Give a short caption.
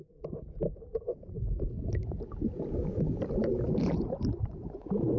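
Water churning and sloshing around a GoPro held just under the surface, heard underwater as a loud, mostly low rumble with frequent short knocks and clicks.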